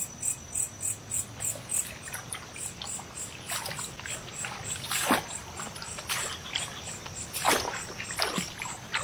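Crickets chirping in a steady high pulsing rhythm of several chirps a second. From about three seconds in, rustling and a few sharp clicks as a small plastic container fish trap is lifted from the grass and handled.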